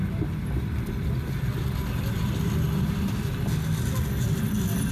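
Low, steady rumble of RZD passenger coaches rolling past along the platform.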